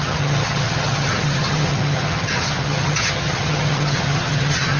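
Broth bubbling and hissing around the rice in a large kazan of Uzbek pilaf, the stage where the water boils off through the rice. A metal skimmer scrapes across the rice three times, briefly each.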